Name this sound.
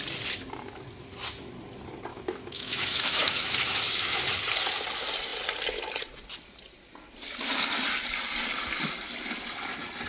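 water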